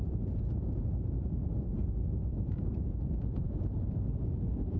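Steady low rumble inside a jet airliner's cabin on the ground, the engines running as the plane rolls along the tarmac.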